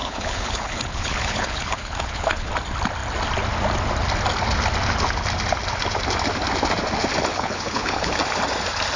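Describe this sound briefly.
Dogs running and splashing through shallow water at the shoreline, with a few brief dog noises, over a steady rushing background.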